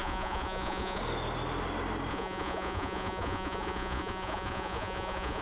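A large vehicle engine running steadily and loudly, with a deep rumble.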